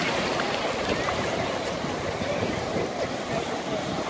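Shallow seawater surging and washing over a flat rock shelf, a steady rush of surf, with wind on the microphone.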